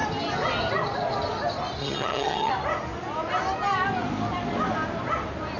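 A crowd of children chattering and calling out at once, many high voices overlapping.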